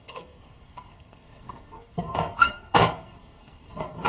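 Metal lid of a Dutch oven clinking and knocking against the stove grate as it is picked up with an oven mitt: a few faint clicks, then a run of clanks with a short ring, the loudest near the end.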